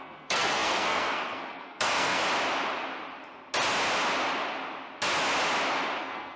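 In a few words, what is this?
gunshot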